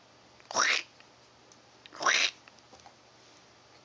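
A baby's voice: two short, loud squeals about a second apart.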